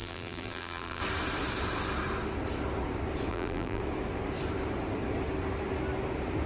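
Air brakes of an R62/R62A subway train venting: a loud hiss that fades over about two seconds, followed by four short puffs of air spaced a second or two apart.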